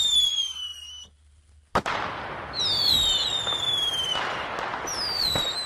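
Whistling fireworks going off: three shrill falling whistles over crackling, with a sharp bang just before the second.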